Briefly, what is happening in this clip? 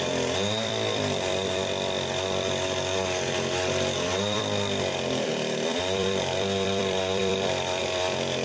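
Two-stroke chainsaw cutting through a tree trunk, the engine revving and labouring under load with a wavering pitch.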